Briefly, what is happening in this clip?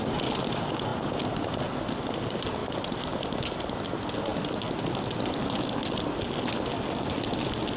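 A wheeled hard-shell suitcase rolling over stone paving, its wheels giving a steady rattle full of small rapid clicks, mixed with footsteps.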